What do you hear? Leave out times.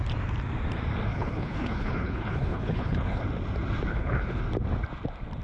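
Breaking surf and whitewater rushing and splashing around a bodyboard at the waterline, with wind buffeting the microphone.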